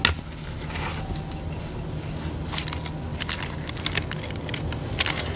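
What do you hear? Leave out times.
Aluminium mess tin and baking paper being handled.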